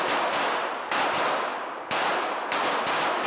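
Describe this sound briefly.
Pistol shots in an indoor shooting range.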